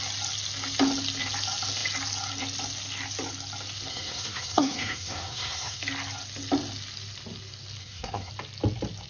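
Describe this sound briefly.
Butter melting and sizzling in hot oil in a nonstick kadai, stirred with a spatula.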